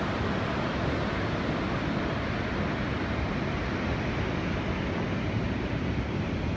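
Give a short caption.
Steady wind blowing across the microphone, with ocean surf washing in the distance behind it.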